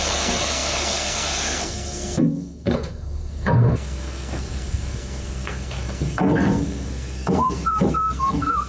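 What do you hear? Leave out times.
Air plasma cutter cutting out steel boat ribs: a steady hiss from the torch in several long stretches, broken off sharply between cuts, with a few metallic knocks. The cutter is an old unit on its last legs.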